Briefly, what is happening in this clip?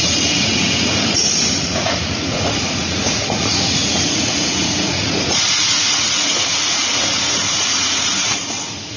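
Maxi roll tissue paper band saw cutting machine running with a steady mechanical drone.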